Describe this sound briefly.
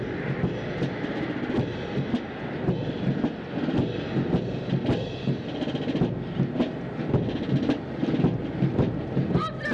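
Marching footsteps on pavement amid a steady murmur of a large outdoor crowd.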